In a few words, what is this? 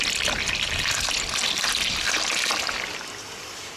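pouring liquid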